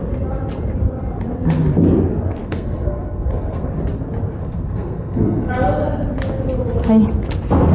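Footsteps on a hard tiled hallway floor, roughly one thud a second, in a large echoing corridor, with people's voices in the hallway and a voice calling "hey" near the end.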